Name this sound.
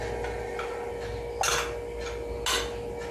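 spoon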